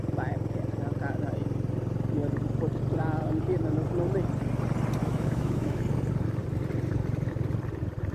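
A small motorcycle engine running steadily, a low hum that fades near the end, with people's voices over it.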